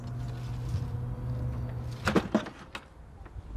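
A few sharp plastic clicks and knocks, a snap-on hose coupling being handled at a water butt's tap, over a low steady hum that stops about two seconds in.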